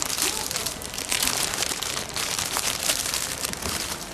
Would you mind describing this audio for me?
Some rustling of plastic packing in a shop.